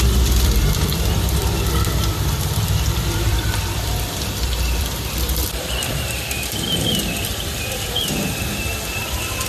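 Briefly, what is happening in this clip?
Chicken pieces with curry leaves sizzling and crackling in hot oil in a nonstick frying pan during a dry roast.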